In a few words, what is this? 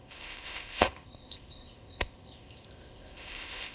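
impacts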